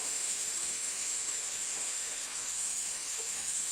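Chopped tomato and fried onions sizzling in hot oil in a kadai as they are stirred, a steady hiss.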